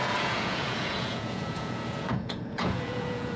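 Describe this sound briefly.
Power window motor in the bare front passenger door of a 2017 Mitsubishi Outlander, running the new glass along its track.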